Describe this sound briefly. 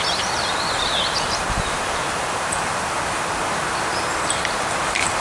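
Forest ambience.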